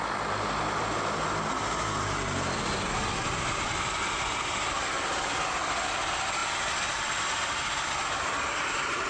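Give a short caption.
De Havilland Canada Dash 8 turboprop running on the ramp.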